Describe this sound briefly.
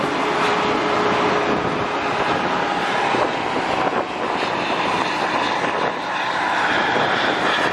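Mercedes-Benz bus's diesel engine running as the bus drives, heard from close behind it as a loud, steady mechanical noise.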